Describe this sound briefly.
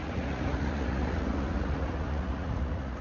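Wind rushing over a bicycle-mounted microphone while riding, mixed with car traffic on the road ahead: a steady low rumble.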